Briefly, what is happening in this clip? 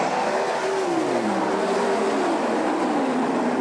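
Several 410 sprint cars' V8 engines racing together on a dirt oval, their pitch rising and falling continuously, with sharp drops a few times.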